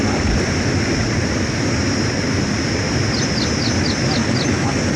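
Outdoor ambience: a steady low noise bed with a thin high-pitched drone throughout. A bird calls a quick run of about six short falling notes a little past halfway.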